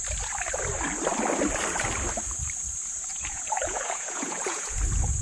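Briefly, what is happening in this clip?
Canoe paddling: water splashing and dripping off a paddle beside the canoe hull, with wind buffeting the microphone in low gusts. A steady high hiss runs underneath.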